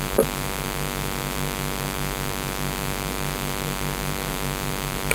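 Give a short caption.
Steady mechanical hum with a fast, even pulse, heard through a submerged underwater camera.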